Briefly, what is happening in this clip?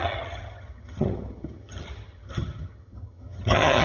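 Reciprocating saw cutting into the wooden nosing of a stair tread: a short run that dies away, two brief trigger blips.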